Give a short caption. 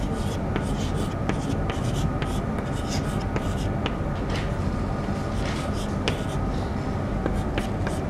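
Chalk writing on a chalkboard: faint, irregular quick taps and scratches as each stroke is made.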